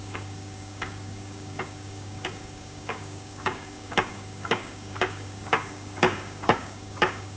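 A regular series of sharp taps, about one every two-thirds of a second at first, coming faster and louder until there are nearly two a second near the end.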